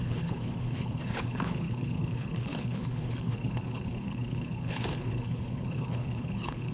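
Eating salad: a few scattered crunches of lettuce being chewed and clicks of a fork in a plastic takeout salad container.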